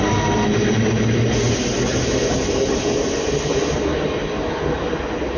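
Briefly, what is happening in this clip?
NS ICMm (Koploper) electric intercity train pulling out past the platform: a steady rumble of the carriages' wheels on the rails with a thin high electric whine.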